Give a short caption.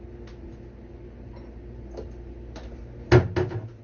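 A kitchen cupboard door shutting.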